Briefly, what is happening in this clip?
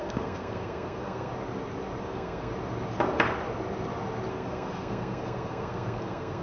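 Light handling noise over a steady low hum.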